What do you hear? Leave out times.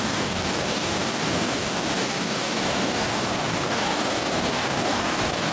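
Waterfall rushing.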